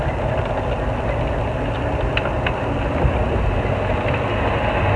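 Steady low background rumble with a few faint clicks a couple of seconds in, and a low hum coming in near the end.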